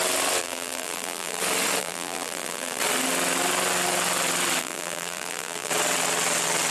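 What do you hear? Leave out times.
Craftsman 21-inch push mower with a Briggs & Stratton 550-series 140cc engine running steadily while cutting thick, overgrown grass, its pitch wavering a little under the load.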